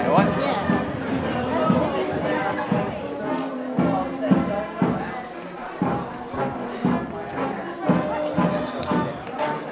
Tolpuddle Festival 2010 / PVA / World listening day